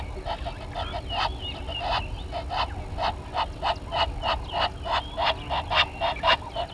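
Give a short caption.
Helmeted guineafowl cackling.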